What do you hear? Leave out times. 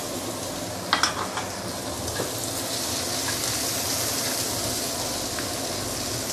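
Shredded cabbage and carrot sizzling in hot oil in a non-stick wok while being stirred and tossed with wooden chopsticks.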